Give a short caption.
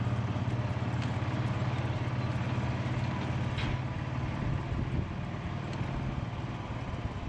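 A motor vehicle's engine running steadily, a low drone with an even pulse.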